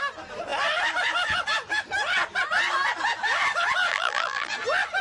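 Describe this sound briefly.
A group of young men and women laughing loudly together, many voices overlapping in continuous laughter.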